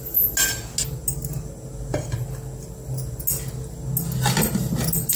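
Metal spoon clinking and scraping against plates, a series of short irregular clinks while Maggi noodle stuffing is spooned onto a bread slice, with a steady low hum underneath.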